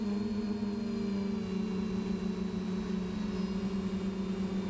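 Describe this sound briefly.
TBS Discovery quadcopter's electric motors and propellers buzzing in flight, heard through the onboard camera's microphone with wind rumble.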